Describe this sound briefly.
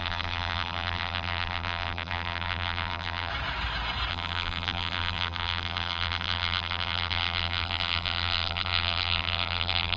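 Model coal train running along the layout track.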